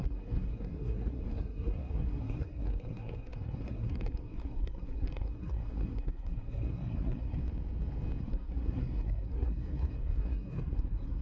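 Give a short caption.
Airbus A320 jet engines spooling up to takeoff thrust during the takeoff roll, heard from inside the cabin.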